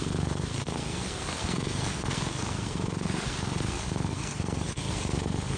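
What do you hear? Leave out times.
Tuxedo cat purring softly and steadily, a low rumble in a pulsing rhythm.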